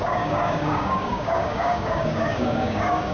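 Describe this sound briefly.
A small dog barking and yipping repeatedly over people's conversation.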